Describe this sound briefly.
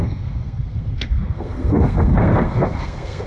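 Wind buffeting the microphone over the rush of water along the hull of a sailboat under way, in uneven gusts.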